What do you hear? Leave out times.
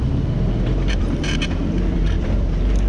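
Off-road 4x4's engine running steadily at low speed as it crawls down a dirt trail, a strong low rumble.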